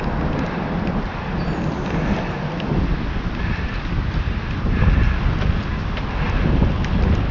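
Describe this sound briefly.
Wind buffeting a GoPro 7's microphone on a moving bicycle: a steady, gusting rumble with bike and tyre noise from riding a wet paved trail underneath.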